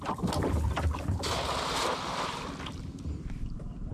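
A cast net being gathered and handled aboard a small boat: several sharp knocks against the hull in the first second and a half, then a soft rushing hiss that fades.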